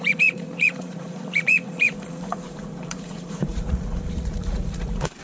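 A series of short whistled duck calls, each rising and falling in pitch, over a steady low hum, then a shotgun firing about four and a half seconds in, the loudest sound, with another sharp crack about a second later.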